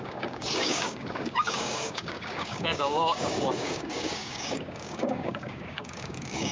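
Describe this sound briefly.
Water sloshing and splashing around a small swamped plywood sailing skiff under way, uneven and gusty, with wind buffeting the microphone.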